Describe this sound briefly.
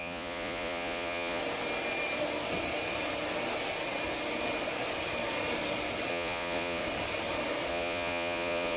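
Electric hand mixer running steadily, its beaters whisking cake batter in a bowl; the motor spins up as it is switched on.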